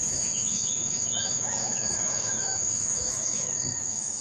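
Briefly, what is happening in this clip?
Dusk chorus of crickets.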